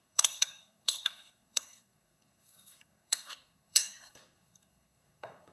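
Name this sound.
spoon and bowl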